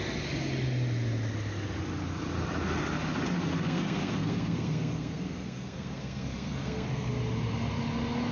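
Heavy Mercedes-Benz lorry's diesel engine running as it drives through deep floodwater, its engine note rising and falling, over a steady wash of noise.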